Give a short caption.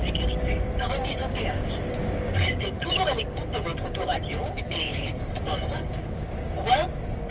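Thin-sounding Italian radio talk playing in a lorry's cab, over the low steady drone of the truck's engine and tyres.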